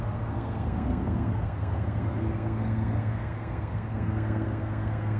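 Steady low rumble of road traffic: a constant low hum, with faint engine tones that come and go as vehicles pass.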